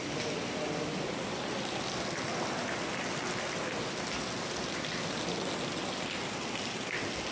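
Steady rain falling, an even hiss with scattered faint drop ticks.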